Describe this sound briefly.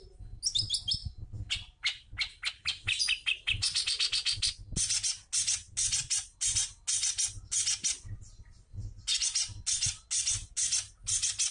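Long-tailed shrike singing energetically in fast, chattering runs of short, sharp high notes, broken by brief pauses.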